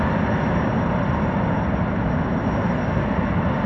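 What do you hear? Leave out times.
Jetfoil's gas turbines and waterjets running as the hydrofoil moves slowly hullborne.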